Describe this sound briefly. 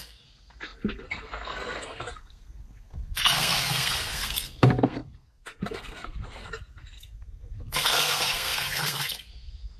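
Water poured from a plastic bucket into a plastic barrel of pigeon manure, splashing into it.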